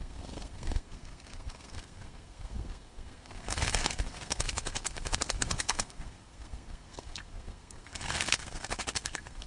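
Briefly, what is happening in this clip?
Small songbird bathing in a shallow puddle.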